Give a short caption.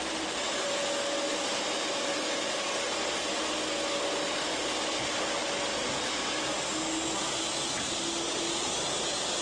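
Machinery running steadily: an even, loud whooshing noise with faint wavering hum tones and no separate strokes or knocks.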